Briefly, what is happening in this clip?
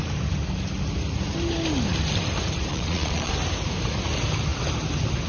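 Steady low rumble of a ship's engine mixed with wind and water noise.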